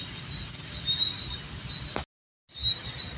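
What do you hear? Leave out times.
Crickets chirping steadily at night in a dense, rapid, high-pitched pulsing chorus.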